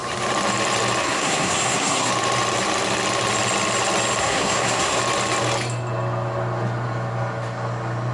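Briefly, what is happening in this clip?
Singer 31-15 industrial sewing machine, a 1950s model driven by an industrial motor through a V-belt, stitching cotton fabric in two runs.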